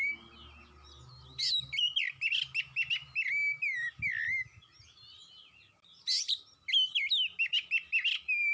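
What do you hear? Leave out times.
Oriental magpie-robin singing in about six bursts of varied, quickly changing whistled phrases with sharp clicks, separated by short pauses.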